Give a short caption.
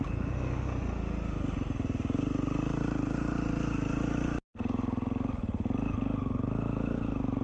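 Off-road motorcycle engine running hard.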